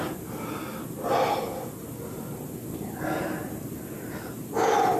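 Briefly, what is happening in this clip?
A man breathing hard, winded from a long set of push-ups.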